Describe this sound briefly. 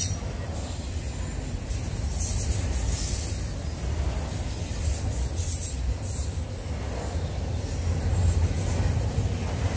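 Norfolk Southern freight train's locomotive horn blowing long blasts as the train approaches.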